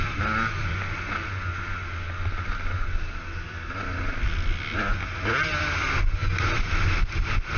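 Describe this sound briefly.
KTM 200 EXC two-stroke single-cylinder dirt bike engine, its revs rising and falling as it is ridden around a motocross track. It is heard muffled from a helmet-mounted camera.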